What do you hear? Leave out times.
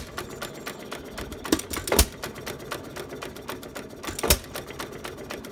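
1912 Fuller and Johnson vertical hit-and-miss farm pump engine running.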